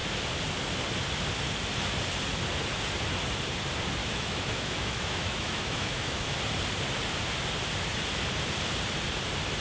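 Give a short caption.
Large waterfall plunging into its pool: a steady, unbroken rush of falling and churning water.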